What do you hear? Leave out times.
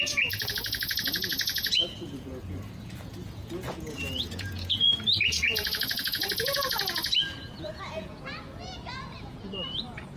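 A songbird singing close by: quick whistled notes.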